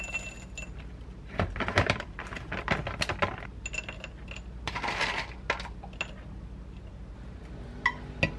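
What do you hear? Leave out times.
Kitchen clatter of utensils on glass and ceramic: a metal spoon clinking and stirring in a small glass bowl.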